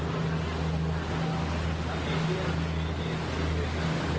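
A motor boat's engine runs steadily at cruising speed as a deep, even drone, over the rushing hiss of water churned up in its wake.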